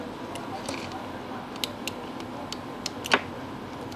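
Several light, sharp clicks and taps of a multimeter probe touching the phone's circuit board, the loudest a little past three seconds in and another near the end, over a steady low hum.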